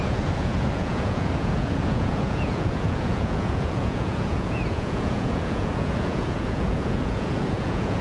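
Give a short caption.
Heavy ocean surf breaking and washing over coastal rocks, a steady loud roar, with wind buffeting the microphone.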